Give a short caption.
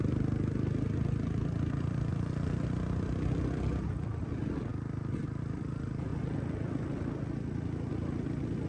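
Motorcycle engine running as the bike is ridden.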